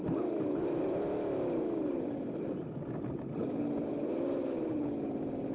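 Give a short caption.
Simulated engine sound from an Associated ESS-One sound unit on a Tamiya Lunch Box RC truck, played through its small speaker. It revs up and falls back again and again as the truck is driven, over a steady hiss and rattle of the truck rolling on asphalt.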